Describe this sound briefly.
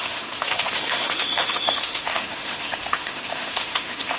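Food frying in oil in a steel kadai, with a steady sizzle, while a perforated metal spoon stirs it and scrapes and clicks against the pan over and over.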